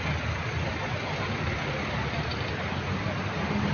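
Street traffic noise: vehicle engines running and passing, with a crowd's voices mixed in.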